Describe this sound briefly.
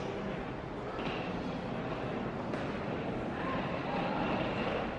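Chatter of many people's voices in an airport boarding area.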